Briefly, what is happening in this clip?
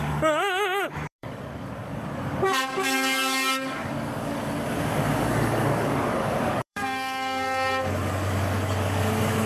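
Lorries and cars passing on a road, with low truck engine drone and several short truck horn toots. The sound drops out suddenly for a moment several times where clips are joined.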